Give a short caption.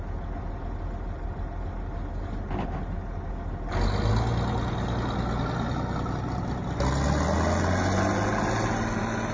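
Diesel engine of a Bizon combine harvester running, heard in several short takes that change abruptly in loudness.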